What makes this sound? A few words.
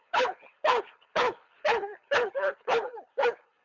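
dog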